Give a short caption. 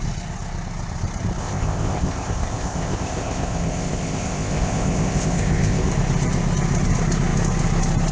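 CC 201 diesel-electric locomotive (GE U18C) approaching with its diesel engine running, growing steadily louder.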